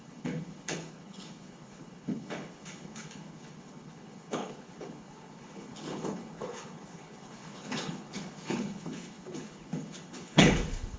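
Kubota B2650 tractor's cab door being opened and the operator climbing out: a scatter of clicks and knocks, then one loud door-shutting thud near the end.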